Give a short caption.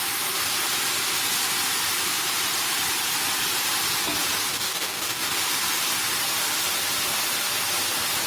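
Steady hiss and sizzle of spinach wilting and steaming in a hot stainless steel pot on top of sautéed onions and leek.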